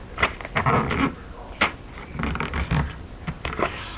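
A sheet of paper being handled and folded in half close to the microphone: rustling, with several sharp crackles.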